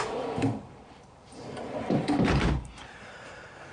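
A drawer in a motorhome's bedroom drawer bank being worked: a sharp click right at the start, a short slide, then a cluster of knocks and a low thud about two and a half seconds in as it is shut.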